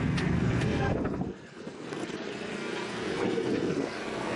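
Owner-type jeep's engine running while driving, with wind noise on the microphone. About one and a half seconds in the low engine sound drops away abruptly, then the level builds back up.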